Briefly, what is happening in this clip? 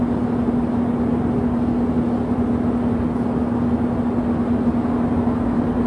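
Steady background hum with a constant low tone and an even noise underneath, unchanging throughout.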